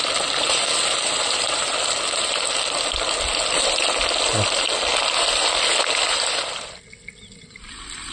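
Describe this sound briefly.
Masala-coated fish pieces sizzling as they deep-fry in hot oil in a steel kadai: a steady, dense hiss with small sharp pops.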